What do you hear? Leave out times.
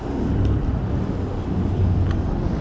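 Wind buffeting the microphone and tyre noise from a Dualtron electric scooter riding fast on a city street.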